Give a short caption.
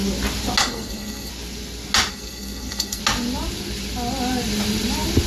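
A chef's knife slicing through a block of fresh mozzarella.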